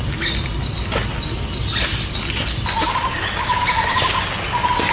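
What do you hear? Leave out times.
Tropical forest ambience.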